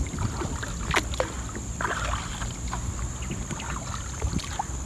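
Kayak paddle dipping and splashing in the river, one clear swishing stroke about two seconds in, with a few small knocks and drips over a low steady rumble.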